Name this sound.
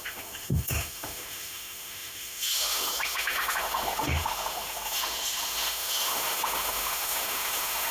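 frying oil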